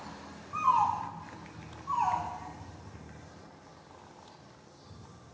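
A baby macaque crying three times, a little over a second apart: short calls that each start high and fall in pitch. The cries come as it reaches, open-mouthed, for a milk bottle, wanting to be fed.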